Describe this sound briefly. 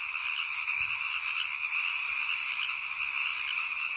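A dense chorus of many frogs calling continuously at night, a steady unbroken din of rapid calls.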